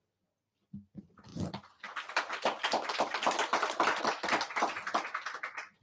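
Close rustling and scraping right at the microphone as a flower garland is placed around a seated man's neck and a person leans in over the mic. After a second of silence it becomes a dense crackle of rubs lasting about four seconds.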